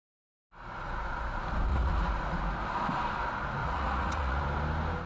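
Road and engine noise heard inside a moving car's cabin, a steady low rumble with a brief louder low swell about a second after it starts. It cuts off suddenly near the end.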